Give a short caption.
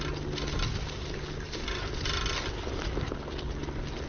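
Wind rushing over the microphone of a cyclist riding along a road.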